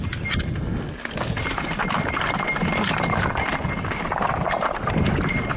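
Mountain bike rolling down a wet trail of loose rocks: a dense, irregular run of knocks and clatters from the tyres and bike striking the stones.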